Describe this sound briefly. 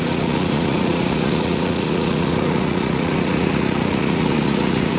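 Small petrol-engine water pump running steadily, pushing water through a hose down a hand-turned drill rod.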